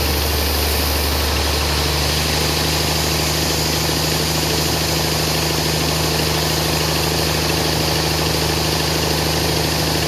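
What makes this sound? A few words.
band sawmill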